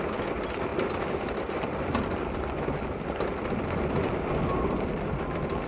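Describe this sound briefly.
Heavy storm rain falling steadily, with a dense patter of drops striking window glass.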